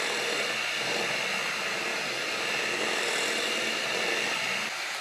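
Electric kitchen mixer running at a steady speed, beating the last of the flour into muffin batter, then switched off and winding down near the end.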